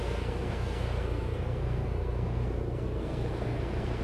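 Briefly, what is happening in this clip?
A boat engine humming steadily.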